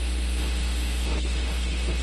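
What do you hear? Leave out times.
Steady low electrical mains hum with a faint hiss, constant throughout.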